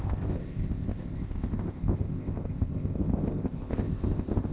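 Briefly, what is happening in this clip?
Wind buffeting the microphone over the running engine of a Honda Transalp 600, a V-twin, as the motorcycle rides along a dirt track.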